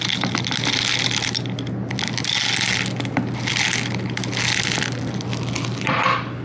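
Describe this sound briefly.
Whole coffee beans poured in several bursts from a small bowl into a Proctor Silex blade grinder's stainless steel chamber, clattering against the metal and blades as it fills to the top.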